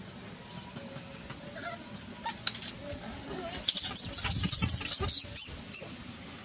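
Infant long-tailed macaque crying loudly in high, rapidly wavering shrieks for about two seconds, starting a little past the middle, as an adult grabs and drags it: a distress scream.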